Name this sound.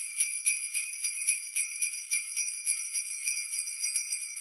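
sleigh bells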